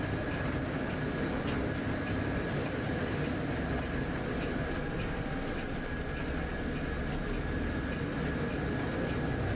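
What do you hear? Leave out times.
Volvo B8RLE bus running, heard from inside the cabin: a steady diesel engine and road rumble, with a constant high whine and small scattered rattles.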